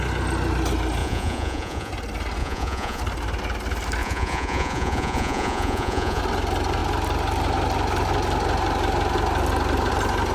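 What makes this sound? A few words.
tractor engine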